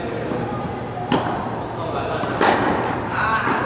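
Tennis ball struck by rackets in a rally, two sharp pops just over a second apart, the second the louder, with a short echo in the large indoor hall. A brief voice calls out near the end.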